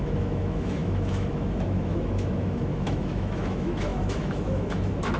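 A steady, loud low hum with a noisy background. A cluster of short sharp clicks comes near the end.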